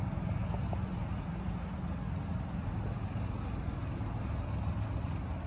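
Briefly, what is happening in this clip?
Steady low drone of a miniature railway locomotive's diesel engine running.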